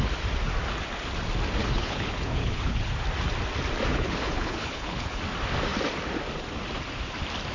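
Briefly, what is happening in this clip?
Wind buffeting the microphone in gusts, over the wash of sea waves.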